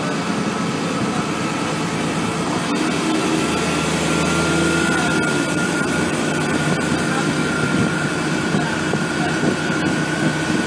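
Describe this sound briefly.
ADL Trident ALX400 double-decker bus running under way, heard from inside the saloon: steady loud engine and drivetrain noise with a high whine that climbs slowly in pitch for most of the stretch.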